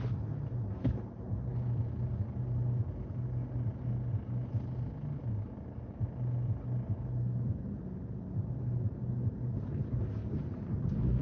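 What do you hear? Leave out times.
Vehicle engine idling, heard from inside the cab while stopped, with cross traffic going by.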